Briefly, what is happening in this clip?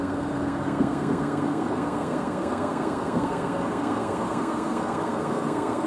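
Heavy diesel truck engine running steadily as the truck crawls along at low speed.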